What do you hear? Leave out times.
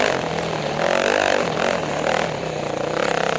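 Off-road racing motorcycle engine at full race pace, its revs rising and falling over and over as the throttle is worked across rough desert ground.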